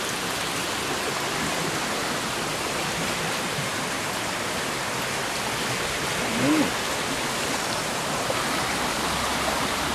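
Steady rushing of running stream water, an even hiss with no breaks, with one short low tone about six and a half seconds in.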